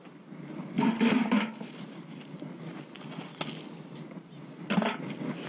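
Muddy scrap metal being pulled off a strong fishing magnet: a burst of scraping and clattering metal about a second in, then a sharp click and a knock near the end.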